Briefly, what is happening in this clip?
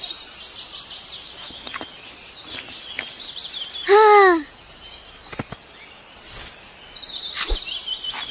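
Jungle ambience of birds chirping and repeated high trills.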